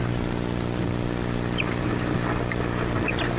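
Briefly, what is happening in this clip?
Wood duck ducklings stirring in a nest box: a few faint, short peeps and scratchy clicks.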